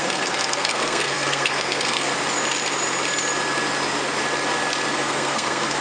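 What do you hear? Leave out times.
Small glass vials clinking against each other and the steel guide rails on the rotary feed turntable of a vial washing machine, a dense patter of light clicks over the machine's steady running noise.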